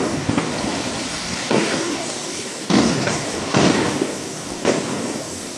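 Aerial firework shells bursting: about seven sharp bangs at uneven intervals, each dying away over about a second, the loudest near the end.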